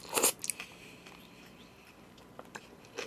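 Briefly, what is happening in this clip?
Close-up eating sounds: a person biting and chewing crisp fried pork cutlet (donkatsu) and bibimbap, with occasional sharp clicks.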